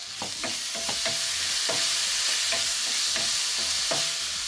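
Ginger-garlic paste and sliced shallots sizzling in hot oil in a nonstick kadai, stirred with a wooden spatula. The sizzle swells louder about half a second in, under quick scraping strokes about three a second.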